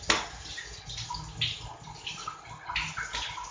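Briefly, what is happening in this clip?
Water heating in a metal wok, hissing with irregular crackles and ticks as small bubbles form on the bottom before it boils.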